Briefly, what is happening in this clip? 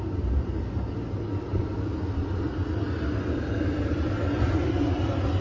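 A vehicle passing amid steady street noise.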